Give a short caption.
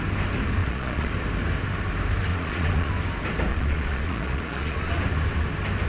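Passenger train running, heard from inside the carriage: a steady low rumble of the wheels and carriage with an even hiss of running noise over it.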